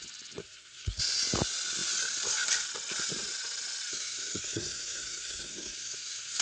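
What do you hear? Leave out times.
Motorised toy train engines running, their small electric motors and plastic gears whirring steadily with a ratcheting edge while coupled back to back and pushing against each other.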